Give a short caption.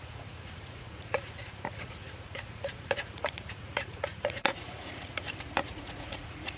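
Wooden pestle pounding and grinding in a mortar.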